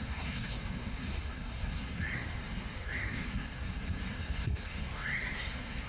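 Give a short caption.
Tropical rainforest ambience: a steady high-pitched insect whine.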